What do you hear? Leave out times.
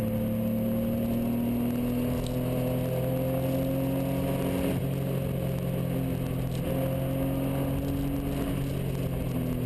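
Toyota Supra MK3's 3.0-litre straight-six (7M-GE) with an aftermarket Blitz Nur Spec R exhaust, heard from inside the cabin under hard driving. The engine note climbs and falls several times as the driver accelerates and lifts, over steady road and wind noise.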